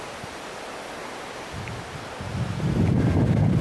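Wind buffeting the microphone: a low, uneven rumble that comes in about halfway through and grows louder toward the end.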